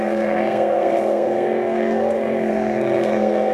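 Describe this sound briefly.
Vintage wooden race boat's inboard engine running hard at planing speed, a steady pitched drone.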